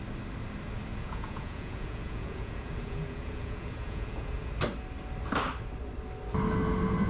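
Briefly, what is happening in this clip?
Running noise of a Hokuriku Shinkansen train heard from inside the carriage: a steady low rumble and hiss, over several short clips that change level abruptly.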